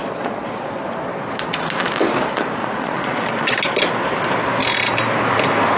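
Hand socket ratchet clicking in short, uneven runs as the bolts of a scooter exhaust are worked back and forth and snugged up.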